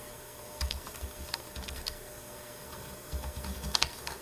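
Computer keyboard typing in short bursts of keystrokes, with pauses between them.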